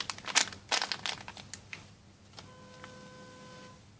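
Clear plastic bag around a packaged garment crinkling as it is handled and laid down, a quick run of sharp crackles in the first two seconds, loudest at the very start. A faint steady tone comes in for the last second or so.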